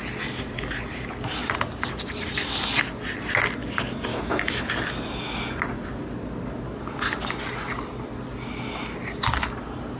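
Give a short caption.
Handling noise from hands working close to the microphone: scattered sharp taps and clicks.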